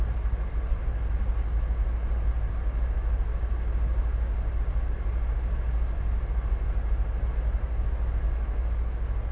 Sound effects > Objects / House appliances
We have an air purifier in our bedroom. This is a recording of turning it on, setting some settings and letting it run for a while. God knows if it actually makes a difference....